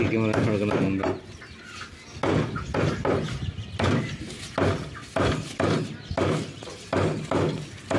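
Heavy meat cleaver chopping chicken pieces on a wooden log chopping block: sharp thwacks about two a second, with a short pause early on before the chopping resumes.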